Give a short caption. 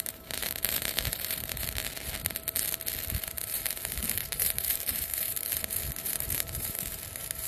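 Flux-core MIG welding arc from an Arccaptain MIG 200, crackling and sputtering steadily as a long bead is laid.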